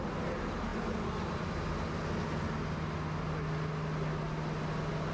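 Steady din of workshop machinery in a sheet-metal bumper factory, with a low, steady hum running under a constant noise.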